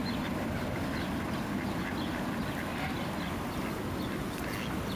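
Ducks quacking now and then over a steady low rumble.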